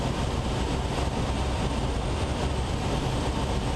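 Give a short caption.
Steady rush of air and low wind rumble in the cockpit of a Schweizer SGS 2-33A glider flying on tow behind a towplane.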